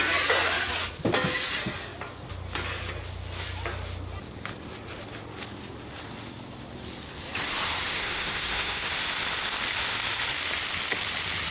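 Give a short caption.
Metal scrapers scraping and clattering across a large flat iron griddle.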